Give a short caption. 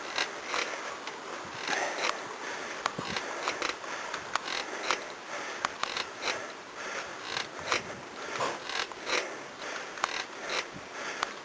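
Bicycle ridden over a rough forest road: a dense, irregular run of clicks and rattles from the handlebar, front basket and frame over steady tyre noise.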